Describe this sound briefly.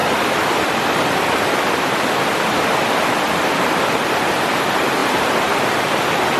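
Fast, shallow mountain river rushing over rocks and boulders: a steady, even rush of whitewater.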